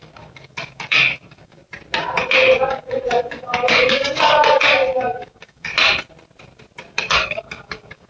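Two-part body filler being mixed with hardener using a putty knife on a flat spreader blade: short scraping and tapping strokes that come in bursts, separated by brief pauses.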